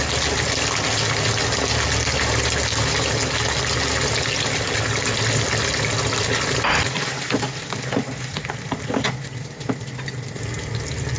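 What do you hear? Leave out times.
Chicken pieces in tomato sauce sizzling and simmering in a stone-coated wok, with a steady frying hiss. A spatula stirs the food and knocks against the pan now and then, with a few louder clatters.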